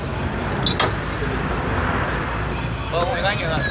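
Off-road 4x4 engine running with a low, steady rumble as the vehicle crawls up a steep rocky slope. A single sharp knock comes about a second in.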